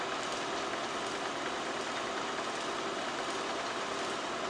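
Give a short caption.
A film projector running: a steady mechanical whirr with a low hum and faint, evenly spaced ticks.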